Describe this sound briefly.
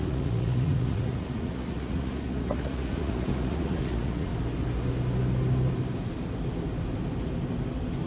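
Car heard from inside the cabin.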